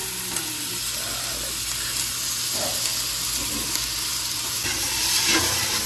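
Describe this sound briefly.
Chopped onion and seasoning sizzling in a stainless steel stockpot as they are stirred with a metal spoon, which now and then scrapes and knocks against the pot.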